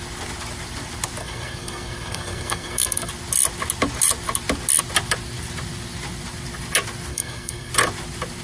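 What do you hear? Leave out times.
Sharp metallic clicks and taps of a 10 mm wrench working the nut on a car battery's hold-down bracket. They come in two bursts of quick clicks with scattered single clicks between, over a faint steady hum.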